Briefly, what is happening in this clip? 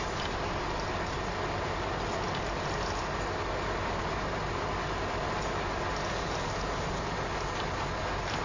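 Scania CN270UB city bus driving, heard from inside the passenger cabin: a steady diesel engine drone with a faint whine that slowly rises in pitch.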